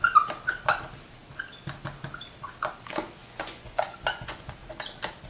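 Felt-tip marker writing on paper: a run of short squeaks and scratchy taps, several a second, as letters are drawn.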